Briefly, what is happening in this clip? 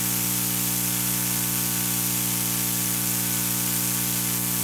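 Steady electrical hum and buzz with a faint hiss from the audio setup, unchanging throughout, with no other sound on top.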